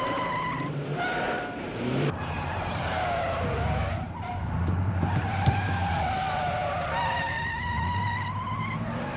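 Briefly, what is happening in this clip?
Car tyres squealing again and again as the car is thrown through tight bends, over an engine revving hard and changing gear.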